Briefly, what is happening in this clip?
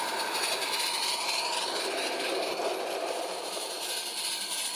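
Small metal wheels of a garden-railway goods train rolling along the track: a continuous rattling run that swells and eases as the wagons pass.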